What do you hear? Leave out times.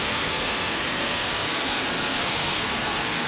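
Steady rushing noise of airflow and propeller on board a radio-controlled orb-shaped aircraft in flight, with faint steady whining tones underneath.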